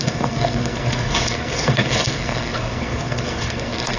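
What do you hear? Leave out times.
Hands handling a hand-bound notebook on a wooden workbench: scattered light taps, clicks and paper rustles as the pages and cover are pressed and worked.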